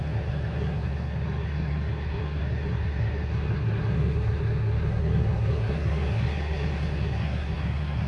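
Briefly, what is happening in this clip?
John Deere 4044M compact tractor's four-cylinder diesel engine running steadily.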